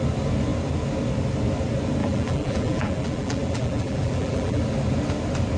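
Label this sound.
knife chopping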